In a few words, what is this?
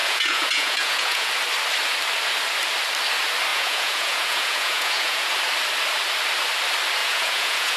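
kettle lid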